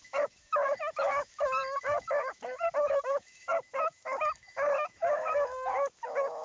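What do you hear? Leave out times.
A pack of beagles baying together, many overlapping hound voices calling almost without pause, as the dogs work to the rabbit after the shot.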